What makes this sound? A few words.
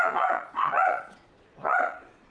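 dog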